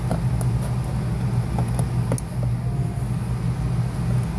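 Razor knife cutting into the plastic blower motor housing of a Chevy Astro van, giving a few scattered scrapes and clicks over a steady low hum.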